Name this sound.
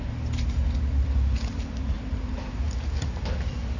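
footsteps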